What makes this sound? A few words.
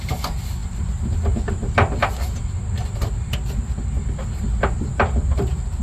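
ratchet wrench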